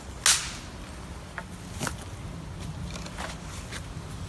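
Wooden sticks of a shelter's pole frame being handled: one sharp, loud wooden crack about half a second in, then a few faint clicks of wood on wood.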